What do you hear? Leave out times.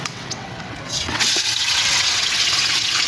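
Marinated chicken hitting hot ghee in a steel karahi and sizzling hard.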